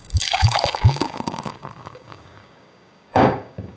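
Beer being poured into a glass, with a few low glugs and a foamy fizz for about a second and a half, then a single sharp knock as the glass is set down on the table.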